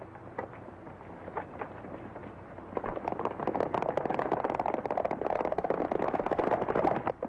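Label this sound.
horse hooves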